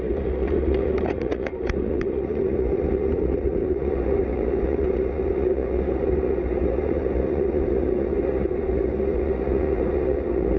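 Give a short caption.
Steady rush of wind and tyre noise from a bicycle ridden at race speed, picked up by a GoPro camera's microphone.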